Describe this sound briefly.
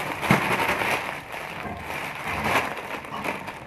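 Scissors cutting open a plastic courier mailer bag, the thin plastic crinkling and rustling as it is handled, with several short sharp snips spread through.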